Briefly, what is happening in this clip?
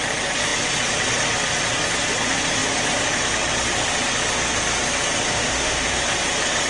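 Band sawmill running steadily: a constant mechanical drone with a steady hum and hiss that does not let up.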